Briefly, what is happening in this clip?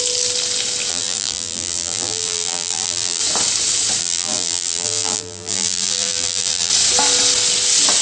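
Chopped onion and curry leaves hit hot oil with mustard seeds in a kadai and sizzle loudly.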